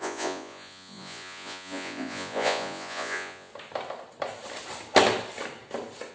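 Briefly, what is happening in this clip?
Hard plastic casing of a cassette player and tools being handled on a tabletop: an uneven run of knocks, clicks and rattles.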